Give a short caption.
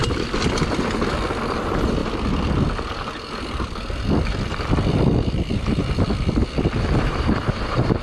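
Mountain bike riding fast down a rough enduro trail: wind rushing over the microphone, tyres on dirt and rock, and a continuous run of knocks and rattles from the bike over the bumps.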